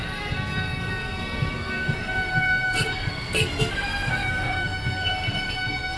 Chelutou St., Sanchong Dist., New Taipei City - Traditional temple festivals
New Taipei City, Taiwan